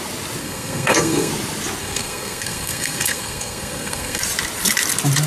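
Clicks and ticks from a fishing rod and spinning reel being handled while a hooked tilapia is played: one sharp click about half a second in, then scattered light ticks.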